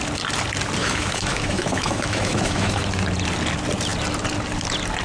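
Dogs chewing and gnawing raw chicken pieces, with many scattered small clicks and crunches, over a faint steady low hum.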